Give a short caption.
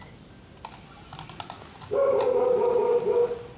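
Computer mouse clicks while drafting in pattern-making software.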